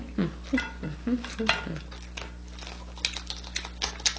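A few short hums from the eater in the first two seconds, then small wet crackles and clicks of a cooked shrimp being peeled by hand.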